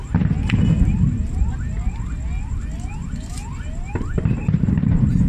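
Aerial fireworks shells bursting: sharp bangs about half a second and half a second in, and a quick cluster of them around four to four and a half seconds in, each trailing off in a low rumble. A high rising chirp repeats about twice a second throughout.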